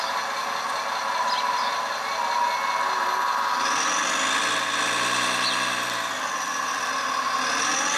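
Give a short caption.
Hydraulic pump of a 1/14-scale CAT 330F RC excavator whining steadily, its pitch dipping and shifting as the boom and bucket move under load.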